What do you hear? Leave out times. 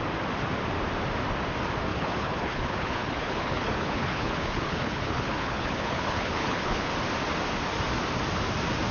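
Steady wash of surf breaking on a sandy beach, with wind.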